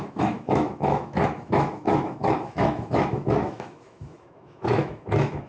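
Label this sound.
scissors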